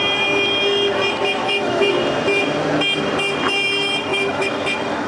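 Vehicle horns sounding in long, repeated blasts, with short breaks between them, over the steady noise of a busy street with passing vehicles.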